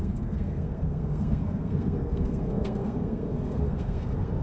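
Steady low outdoor rumble, with a few faint ticks.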